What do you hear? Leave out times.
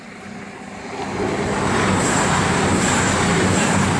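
Fast passenger train passing through the station without stopping.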